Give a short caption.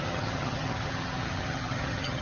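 An engine idling steadily: an even, low hum over a constant hiss that does not change.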